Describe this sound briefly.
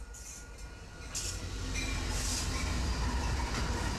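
Freight train cars rolling past on curved track: a steady low rumble with high-pitched wheel squeal and a few sharp clanks.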